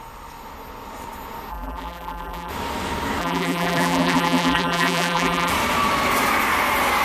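ČKD class 471 CityElefant double-deck electric unit approaching and passing close by. The noise of wheels on rails grows louder over about four seconds and then stays loud, with a steady high whine over it.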